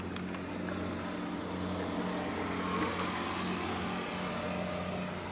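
Steady low drone of a boat's diesel engine, holding an even pitch, over a constant hiss of water and wind.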